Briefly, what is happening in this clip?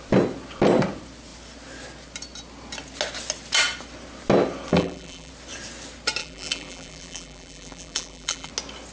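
Needle-nose pliers clinking and scraping against a Stihl MS 660 chainsaw's sheet-metal muffler as it is worked by hand: irregular metallic clicks.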